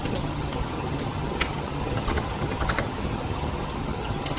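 Computer keyboard keys tapped about ten times at an uneven pace, short light clicks as text in a field is deleted and edited.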